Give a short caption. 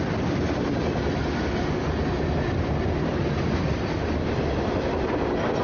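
Freight train cars rolling past close by, tank cars giving way to covered hoppers, their wheels clacking steadily over the rails. The noise is loud and even throughout.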